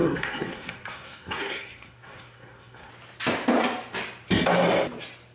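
Items being handled and moved around in short bursts of rustling and clattering, the loudest two near the end, over a faint steady low hum.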